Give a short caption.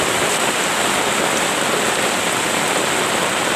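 Heavy rain pouring down steadily onto a flooded road, an even hiss of rain on standing water.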